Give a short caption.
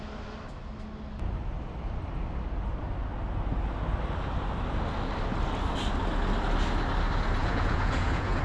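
Diesel bus engines running at low speed.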